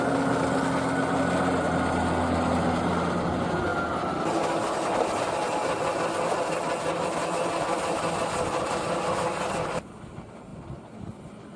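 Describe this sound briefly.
New Holland T7 tractor engines running under load as tractors pull Bergmann forage wagons over a corn silage clamp.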